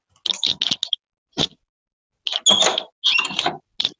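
Clicking from a computer pointing device: a few quick clicks in the first second and one more a little later, then a longer scratchy run of taps and scrapes about two and a half seconds in, and a last click near the end.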